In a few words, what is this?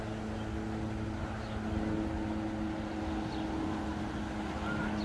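engine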